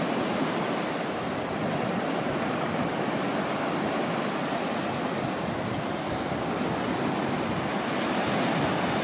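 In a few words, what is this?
sea waves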